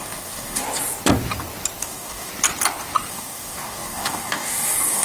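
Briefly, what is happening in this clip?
Small steel hardware clicking and clinking: washers and nuts being fitted and hand-threaded onto the clamp bolts of a steel trailer-jack bracket.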